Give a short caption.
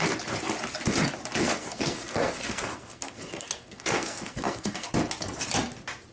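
Cardboard shipping box being opened by hand: its flaps are pulled apart and the box is handled, giving irregular rustles, scrapes and knocks of cardboard.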